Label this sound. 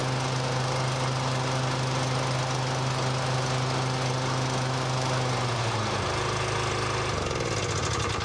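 lawn mower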